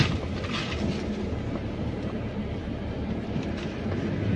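Car driving slowly on an unpaved dirt road, heard from inside the cabin: a steady low rumble of engine and tyres on the rough surface.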